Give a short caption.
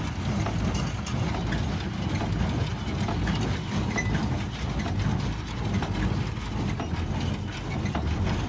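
Bamford small square hay baler working behind a tractor: a loud, steady mechanical clatter of the baler's plunger and feed mechanism over the tractor engine as hay is packed and bales are pushed out of the chute.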